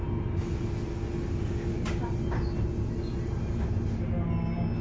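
Autosan M10LF city bus driving along, heard from inside at the front: the engine and road rumble run steadily under a constant hum. A hiss comes in for a few seconds in the middle, with two short rattling clicks about two seconds in and a sharp knock at the very end.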